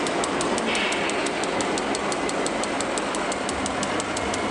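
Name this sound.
machinery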